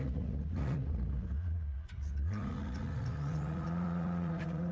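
BMW M5 (F90) 4.4-litre twin-turbo V8 firing up with a sharp rise in revs, blipped twice, then pulling away with the engine note climbing steadily.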